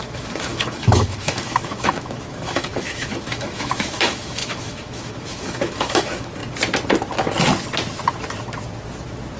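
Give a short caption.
Large folded paper playmat being unfolded by hand: irregular rustling with crisp paper snaps and crackles.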